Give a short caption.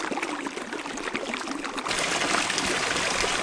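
Water of a small mountain stream running and splashing over rocks.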